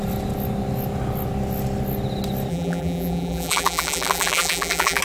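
A faint steady hum, then about two-thirds of the way in a loud, quick run of sharp metallic clicks begins: an aerosol can of foam headlight restorer being shaken, its mixing ball rattling inside.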